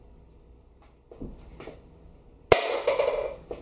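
Two soft knocks, then a sharp clack about two and a half seconds in, followed by a second of rattling ring: the emptied coconut milk can being set down on the stove top or counter.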